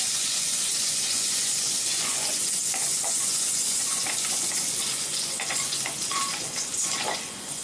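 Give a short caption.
Cubed potatoes sizzling in oil in a kadai, being stirred with a silicone spatula. Scattered light scrapes and taps of the spatula against the pan sound through the sizzle.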